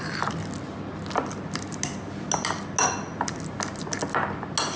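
A metal fork mashing and stirring avocado in a ceramic bowl, with irregular clinks and scrapes of the fork against the bowl, the sharpest about three seconds in.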